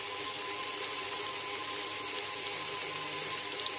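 KitchenAid Artisan stand mixer running steadily, its beater creaming butter, sugar and egg in a metal bowl.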